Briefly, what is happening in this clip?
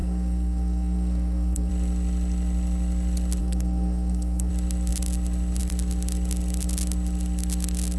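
Steady electrical mains hum with faint scattered clicks and crackle: the noise floor of a transfer of silent film, with no game or crowd sound recorded.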